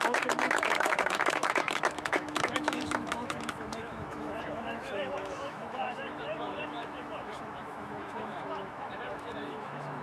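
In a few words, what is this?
clapping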